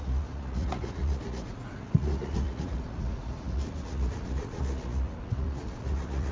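Stone hand roller (metlapil) rubbing back and forth over a stone metate in repeated grinding strokes, crushing roasted cacao beans toward a paste. A single sharp knock comes about two seconds in.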